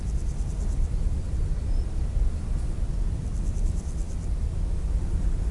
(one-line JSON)
{"title": "Alprech creek", "date": "2009-07-18 15:00:00", "description": "Summer afternoon on a promontory next to the seashore, with crickets, birds, a large plane up high and a toy plane near.", "latitude": "50.69", "longitude": "1.56", "altitude": "17", "timezone": "Europe/Paris"}